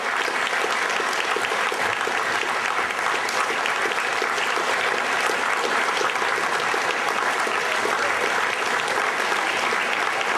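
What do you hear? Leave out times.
Audience applauding steadily, a dense unbroken clapping that keeps going throughout.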